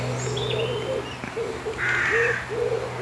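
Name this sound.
bird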